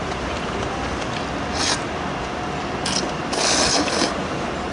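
Noodles being slurped: several short hissy slurps, the longest about three and a half seconds in, over steady background noise.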